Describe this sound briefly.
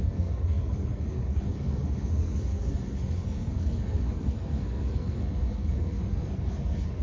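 Freight train cars rolling past on the rails.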